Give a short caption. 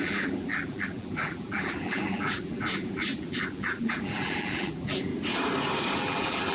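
Yaqi Slope stainless-steel slant safety razor scraping through lathered three-day stubble in quick short strokes, a rapid run of crisp scrapes.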